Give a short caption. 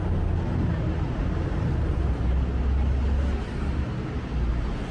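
Steady traffic noise on a busy multi-lane city road.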